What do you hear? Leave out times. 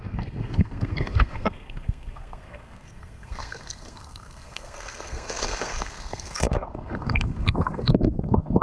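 Muffled underwater sound picked up through an action camera's waterproof housing: low rumbling and gurgling broken by many knocks and clicks of handling. Later there is a stretch of hissing water splashing as the camera moves along at the river surface.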